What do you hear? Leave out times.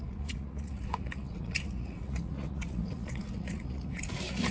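Close-up eating sounds of someone chewing fried chicken wings with the mouth open: smacking, with small crackly clicks, over a steady low hum.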